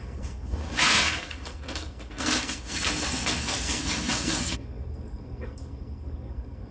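Water from a kitchen tap running into a stainless steel sink. There is a short loud burst just under a second in, then a steady run of about two and a half seconds that stops abruptly.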